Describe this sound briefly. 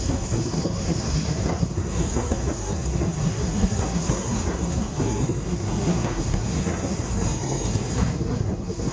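New York City subway train on an elevated curve, its steel wheels squealing in thin, steady high tones over a rumble and clatter of wheels on rail.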